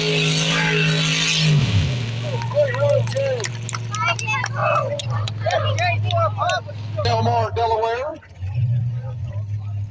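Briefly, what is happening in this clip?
Mud bog truck's engine running hard at high, steady revs as it drives through the mud pit.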